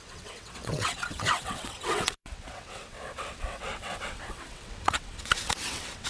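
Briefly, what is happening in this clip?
Bernese mountain dog panting hard in quick, irregular breaths while running about.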